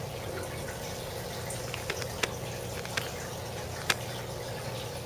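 Aquarium water trickling over a steady low hum, with a few short sharp clicks in the middle.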